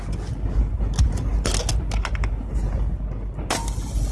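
Later-model Canon F-1 SLR: the shutter-speed dial clicks through its detents several times, then near the end the shutter fires at a slow speed, with a sharp click as it opens and then a steady whir from the slow-speed timing mechanism while it stays open.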